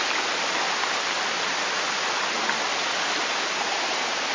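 Water of a shallow rocky stream running and splashing over stones, a steady rush close to the microphone.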